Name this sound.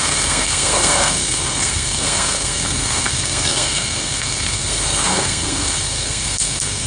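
boiling gravy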